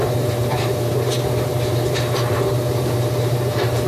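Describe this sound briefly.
A steady low hum with a faint constant tone above it, and irregular small clicks and ticks scattered throughout.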